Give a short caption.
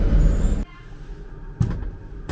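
Steady loud rumble and hiss of a passenger train going through the depot's washing plant.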